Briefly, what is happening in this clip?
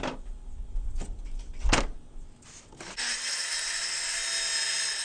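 Makita circular saw ripping 3/8-inch plywood lengthwise.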